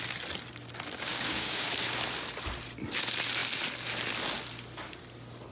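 Thin tissue paper crinkling and rustling as a hand scrunches and shifts it, in two long bouts of a second or two each, the first starting about half a second in.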